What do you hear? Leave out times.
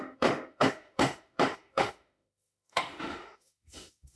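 Cooked lobster shell cracking as it is broken apart by hand.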